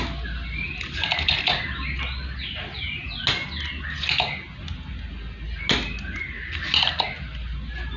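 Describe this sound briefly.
Sharp, irregular clicks and taps as a soldering iron and hands work on an electric fan motor's winding and metal housing, about eight in all, over a low steady hum.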